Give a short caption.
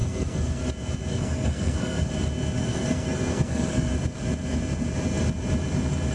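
Jet airliner engines heard from inside the cabin on the ground at takeoff.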